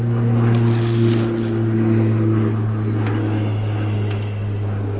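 A steady low mechanical hum, like a motor running, with a few steady tones above it. It swells in the middle and eases off near the end, and a couple of faint clicks sound over it.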